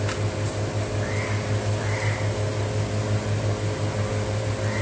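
A steady low mechanical hum, like a fan or appliance running, pulsing slightly and evenly throughout.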